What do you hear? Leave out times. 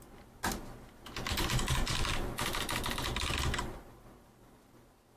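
Typing on a computer keyboard: two single knocks.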